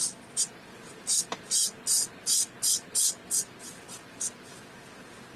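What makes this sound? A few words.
marker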